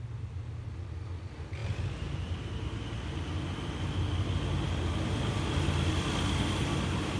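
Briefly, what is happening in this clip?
Diesel locomotive 4025 hauling locomotive 4038 past a station platform.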